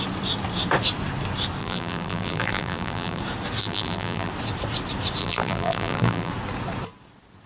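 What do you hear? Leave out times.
A knife blade paring the edge of a leather piece against a metal bench top.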